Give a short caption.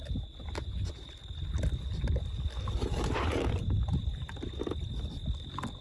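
A group of peccaries feeding close by.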